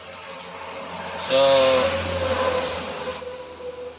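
Engine and road noise of a passing motor vehicle, growing louder over the first second and a half and then slowly fading.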